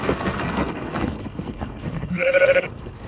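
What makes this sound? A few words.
sheep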